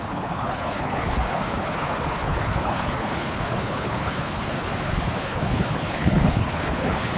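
Steady rush of river rapids running high, with wind buffeting the microphone a few times near the end.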